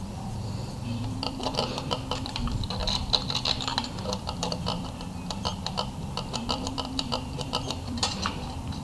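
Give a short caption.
Small irregular metallic clicks and scrapes of hand tools on a Honda B18C1 engine's valve-lash adjuster: the rocker arm's adjusting screw and locknut being turned and set, with a feeler gauge in place under the rocker.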